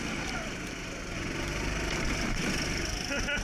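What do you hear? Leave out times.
Go-kart engine heard from the driver's seat, running under throttle, its pitch rising and falling again and again as the kart speeds up and slows, over a steady rush of wind.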